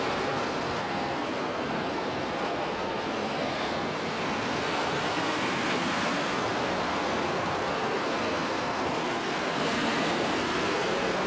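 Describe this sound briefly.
Steady rush of wind across the microphone of a camera on a moving motorcycle, with the engine and tyre noise buried in it.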